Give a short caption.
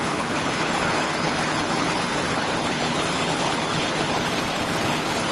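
Ship's engine-room machinery running: a loud, steady drone with layered hums.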